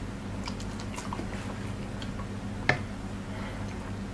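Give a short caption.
Close-up chewing of a mouthful of rice and curry, with a few sharp wet mouth clicks scattered through it, over a steady low hum.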